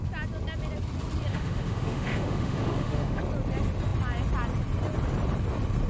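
Steady low rumble of a moving vehicle with wind buffeting the microphone, and short high chirps sounding over it throughout.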